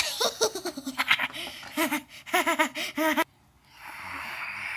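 A child's voice laughing in quick, choppy bursts for about three seconds, then a breathy hiss near the end.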